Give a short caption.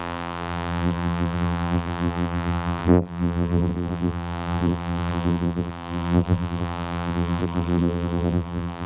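Wind blowing across the microphone: a steady rush with irregular low buffeting thumps in gusts through most of the clip.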